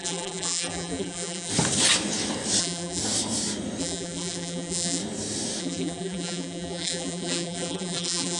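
Pen scratching on a paper form in short strokes as someone writes by hand, over a steady background hum, with a sharp click about six and a half seconds in.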